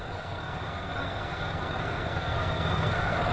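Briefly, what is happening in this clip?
Diesel-hauled freight train passing: locomotive engines rumbling and wagon wheels running on the rails, with steady high-pitched tones over the top.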